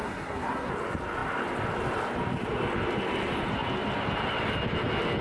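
Beriev Be-200ChS amphibious water bomber flying low overhead, its twin turbofan engines running with a steady rush and a faint whine, growing a little louder as it comes closer.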